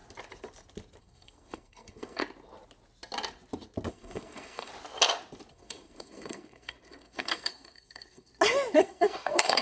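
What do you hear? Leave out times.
Unpacking a cardboard box by hand: cardboard flaps and packing being torn and rustled open, with plastic parts bags crinkling and thin wooden slats clicking and clattering as they are lifted out onto a wooden floor. The handling comes in irregular bursts with sharp knocks in between.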